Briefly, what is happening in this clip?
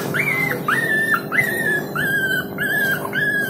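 Newborn miniature pinscher puppy crying.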